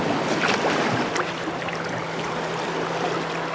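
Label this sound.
river water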